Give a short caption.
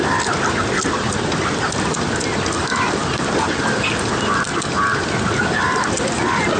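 Domestic fowl calling over and over in short, repeated calls above a steady background, with scattered small sharp clicks.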